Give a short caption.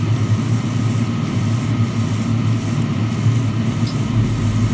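Airbrush spraying thin black paint at low pressure: a steady hiss, broken several times by brief dips as the trigger is eased between passes, over a steady low hum.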